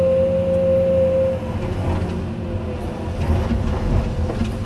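Komatsu PC210 excavator's diesel engine running with a low rumble and a steady high whine, which weakens about one and a half seconds in; a few knocks and clunks follow.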